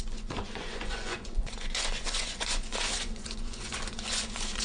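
Paper banknotes rustling and crinkling as a wad of cash is handled and counted by hand, in irregular rustles, over a faint steady hum.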